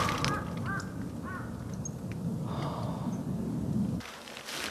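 Wind buffeting the microphone in a low, irregular rumble that cuts off suddenly about two-thirds of the way through, with a bird calling a few short notes about half a second in.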